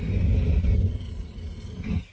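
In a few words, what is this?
wood fire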